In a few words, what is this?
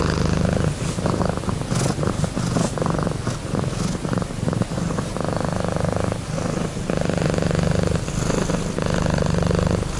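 cat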